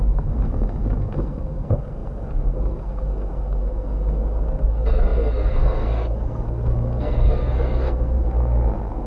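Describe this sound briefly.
A car being driven, heard from inside the cabin.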